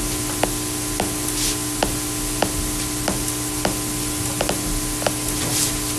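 Stylus tip tapping on an iPad's glass screen while dots are drawn one by one: about a dozen faint, sharp clicks at uneven spacing, over a low steady hum.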